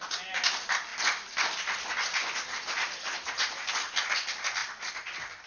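A small group of people clapping, a burst of applause that starts about a third of half a second in and lasts about five seconds.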